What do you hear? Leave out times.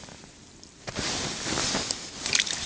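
Close rustling of clothing and gear against a body-worn camera, with several sharp clicks and ticks.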